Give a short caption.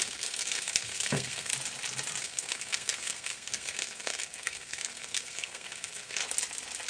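Seafood green onion pancake batter frying in oil in a nonstick pan: a steady crackling sizzle that swells now and then, with cooking oil freshly drizzled around its edges. Several short, sharp knocks are scattered through.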